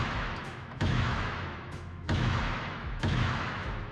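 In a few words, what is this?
rifle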